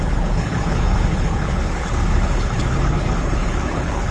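Pickup truck driving slowly across a grass field: a steady low rumble of engine and rolling noise, close up from a camera on the hood.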